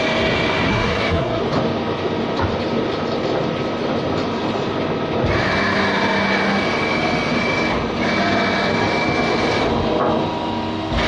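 Takisawa TC-4 CNC turning center running: a steady mechanical hum, with a high whine that cuts in and out several times.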